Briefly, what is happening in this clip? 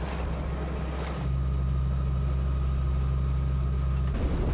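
Sailing yacht's inboard engine running steadily under way, a low hum, with wind on the microphone and water rushing past the hull.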